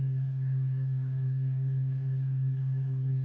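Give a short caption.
Steady low test tone driving the vibrating plate, with faint higher overtones.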